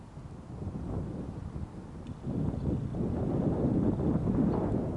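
Wind buffeting the camera microphone: a low, uneven rumble that grows louder about two and a half seconds in.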